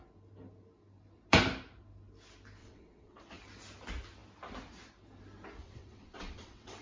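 Kitchen handling noises: one sharp knock about one and a half seconds in, then lighter knocks and rustling as things are picked up and moved at the counter.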